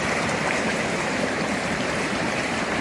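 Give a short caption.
Steady rushing of a fast, shallow mountain river running over a stony riffle.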